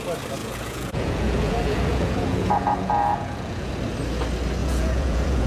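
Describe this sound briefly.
Outdoor street ambience.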